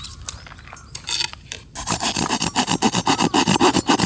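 Handsaw cutting a notch into a piece of firewood to start a split: a few light scrapes, then rapid back-and-forth sawing strokes from about halfway in.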